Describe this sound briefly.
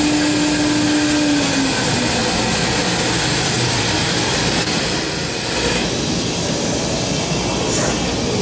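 CNC router spindle running with a steady high whine over loud cutting and machine noise.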